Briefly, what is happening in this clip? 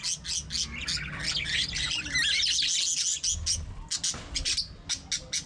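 A flock of budgerigars chattering and warbling.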